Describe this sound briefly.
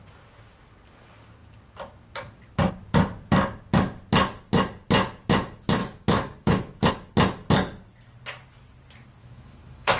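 Hammer driving the last peg into its hole in a wooden stair railing: a few light taps.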